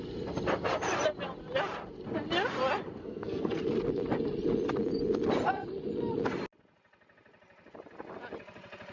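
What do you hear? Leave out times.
Off-road buggy engine and ride noise, a dense steady rumble.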